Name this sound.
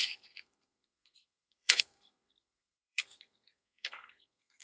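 paper pages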